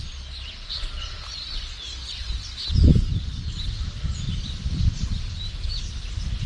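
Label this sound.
myna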